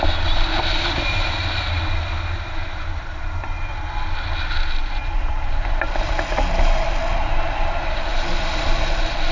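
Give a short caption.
Wind rushing over a camera microphone in paraglider flight: a steady low rumble and rush of air, with a few faint clicks.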